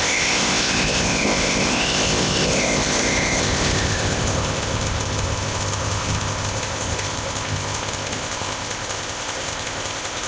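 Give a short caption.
Small electric gear motors of a wooden RC toy tractor whining as it drives through mud, the pitch rising and falling with the throttle.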